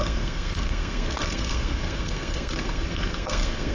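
A few faint, scattered clicks of a computer mouse against quiet room tone, the clearest about one and a half seconds in.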